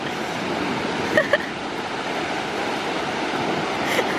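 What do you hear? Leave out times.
Ocean surf washing onto the beach, a steady rushing noise.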